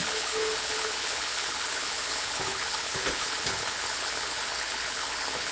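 Thin strips of beef sizzling steadily in hot oil in a frying pan. A utensil stirs the meat and clicks lightly against the pan at the start, with a few more faint clicks about two and a half to three and a half seconds in.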